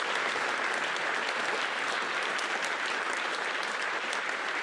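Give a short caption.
Audience applauding.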